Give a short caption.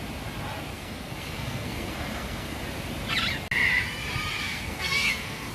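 Birds calling: many short calls, one at a time, scattered throughout.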